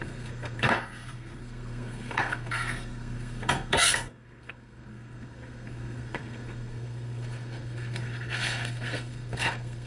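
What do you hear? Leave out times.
Chef's knife chopping scallions and onion on a wooden cutting board.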